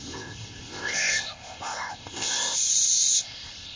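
Pigs squealing in three harsh calls: a short one about a second in, another near the middle, and a longer, louder one that cuts off suddenly near the end.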